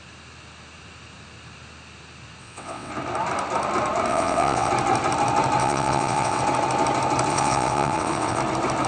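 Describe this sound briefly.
Domestic electric sewing machine stitching a seam through pieced quilt-block fabric.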